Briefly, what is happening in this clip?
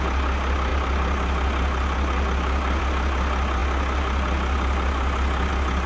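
1996 Cummins C8.3 inline-six turbodiesel idling steadily, a low, even drone.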